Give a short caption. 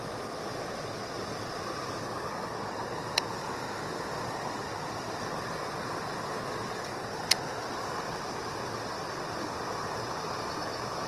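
Steady rush of river water pouring over a small weir. A few sharp clicks from a baitcasting reel cut through it.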